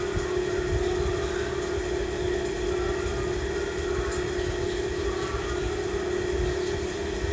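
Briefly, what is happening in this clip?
Steady low background hum with an uneven low rumble under it.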